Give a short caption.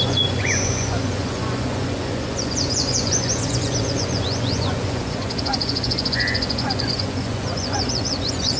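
Small songbirds singing outdoors.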